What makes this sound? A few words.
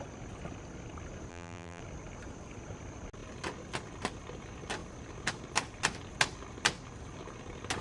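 knocking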